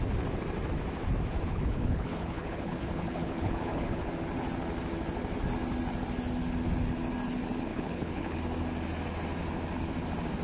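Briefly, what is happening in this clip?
Bell 206 helicopter running loud and steady: the turbine and the two-bladed main rotor, with a steady low hum under dense rotor and engine noise.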